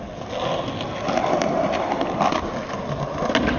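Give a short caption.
Skateboard wheels rolling over stone paving.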